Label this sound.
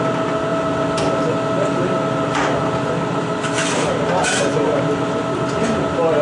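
hammer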